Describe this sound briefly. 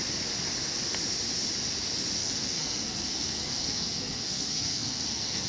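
Steady rushing roar of Jang Waterfall (Nuranang Falls), a tall waterfall heard through its drifting spray.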